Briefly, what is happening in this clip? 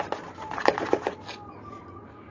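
A spoon clinking and scraping against a steel bowl as thick besan (gram-flour) batter is beaten fast.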